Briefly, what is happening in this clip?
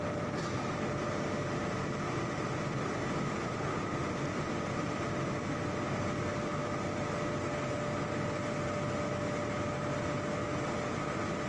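Steel TMT bar rolling mill running, a loud, steady din of roll stands and roller tables with several constant whining tones over it, as a red-hot bar passes through the stands.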